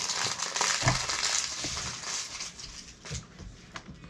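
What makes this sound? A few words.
plastic bag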